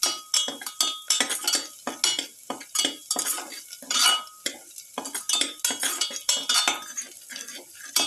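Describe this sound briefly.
A perforated metal spatula scraping and clinking against a stainless steel pan as garlic cloves are stirred in hot oil, with a faint sizzle underneath.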